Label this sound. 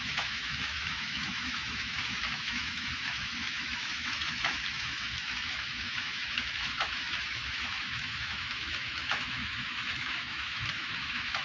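kitten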